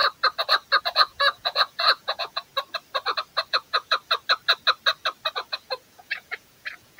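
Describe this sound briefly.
Chukar partridge calling.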